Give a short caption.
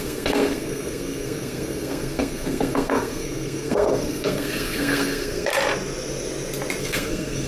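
Cooking utensils clinking against dishware.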